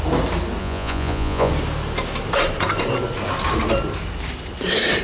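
Scattered light metallic clicks and taps of hand tools and brake parts being handled, with a short louder scrape about four and a half seconds in.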